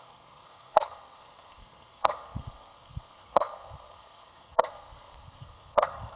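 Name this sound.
golf club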